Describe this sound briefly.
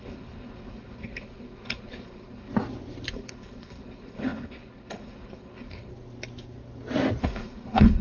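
Scattered small clicks and taps as hands handle a gun mold and press painter's tape down over it.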